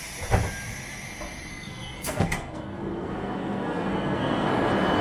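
A dull thump and a couple of sharp knocks as someone steps off a Shinkansen train onto the station platform. A rushing noise then builds steadily louder, with a faint high tone running through it.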